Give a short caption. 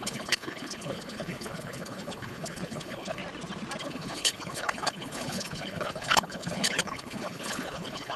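Kitchen clatter: irregular clicks and knocks of dishes and plastic bento boxes being handled, over a steady noisy background with faint voices.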